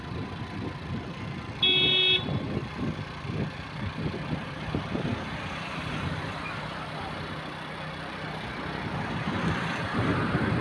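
Steady road and engine noise from a moving vehicle, with a vehicle horn sounding once for about half a second, about one and a half seconds in; the horn is the loudest sound.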